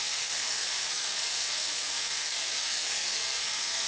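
Steam locomotive No. 461, standing still, hissing steam steadily from low at the front around its cylinders.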